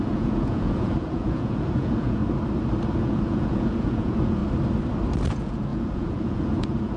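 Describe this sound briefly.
A car driving steadily, heard from inside the cabin: an even drone of tyre, road and engine noise with a deep rumble, and a few brief ticks.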